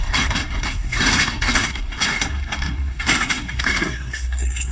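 Canal lock gate paddle gear being wound with a windlass: a run of ratcheting, clattering clicks from the gear and its pawl, about two a second, stopping about four seconds in.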